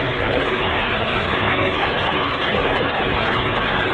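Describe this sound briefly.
SKOT armoured personnel carrier's air-cooled Tatra V8 diesel engine and running gear, heard on board while driving. The sound is loud and steady throughout.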